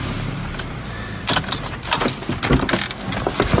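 Low steady hum of the car's engine idling. From about one and a half seconds in, an irregular run of sharp clicks and knocks joins it, from someone moving about and handling things in the driver's seat.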